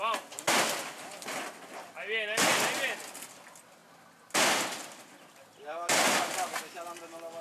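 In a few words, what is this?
demolition blows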